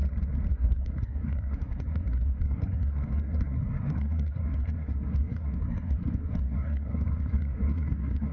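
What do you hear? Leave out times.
Wind on the microphone and tyre noise of a bicycle riding along a road: a loud, steady low rumble without a break.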